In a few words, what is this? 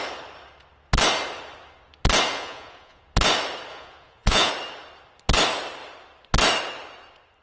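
pistol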